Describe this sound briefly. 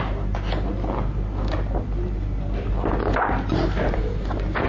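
Cardboard board-game components being handled.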